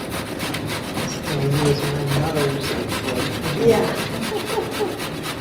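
Zucchini being grated on the coarse side of a hand grater: a steady run of quick, repeated rasping strokes.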